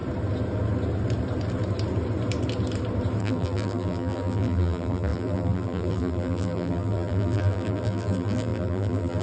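Instant noodles crackling faintly in a hot nonstick pan as sauce is squeezed onto them: scattered small ticks over a steady low hum.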